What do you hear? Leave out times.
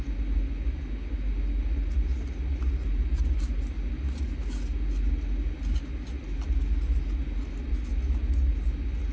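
Steady low rumble, with faint rustling and light ticks from twine being knotted around a card tag.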